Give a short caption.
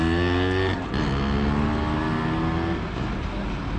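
Yamaha RX135 single-cylinder two-stroke engine accelerating hard from a launch.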